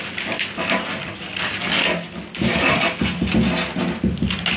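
Newspaper rustling and crinkling in irregular strokes as it is folded and pressed flat by hand.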